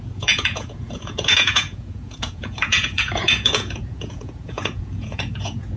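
Small cosmetic cream jar being handled, its lid clicking and scraping against the glass in a few short, faint clusters.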